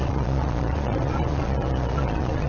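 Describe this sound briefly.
Steady low hum of a car engine idling, heard from inside the cabin through a dash cam's microphone.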